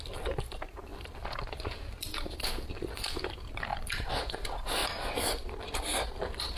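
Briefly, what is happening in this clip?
Close-miked chewing of a mouthful of cooked eggplant and peppers: a dense, irregular run of small wet clicks and crackles.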